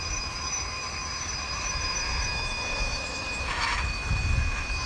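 Losi Rock Rey RC truck's brushless electric motor whining in steady high tones as it is driven slowly with a child riding on it, over a low rumble of its tyres rolling on concrete.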